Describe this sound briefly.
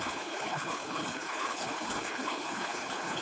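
Steady rain falling with running stream water, an even, unbroken hiss with faint scattered drips.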